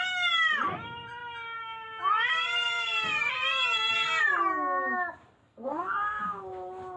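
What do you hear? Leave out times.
Two cats threatening each other.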